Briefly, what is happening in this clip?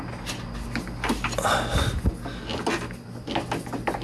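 Light clicks and knocks of a screwdriver and metal door-frame parts being handled.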